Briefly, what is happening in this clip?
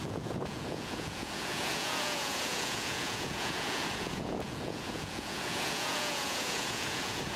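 Heavy surf breaking against a concrete ocean-pool wall and pouring back off it, rising and falling in surges, with wind rumbling on the microphone.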